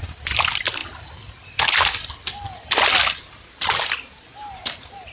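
Cast net being hauled out of shallow water: faint splashing and water streaming off the mesh in short bursts, about one a second.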